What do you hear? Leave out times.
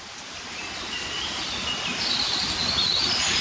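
Outdoor ambience.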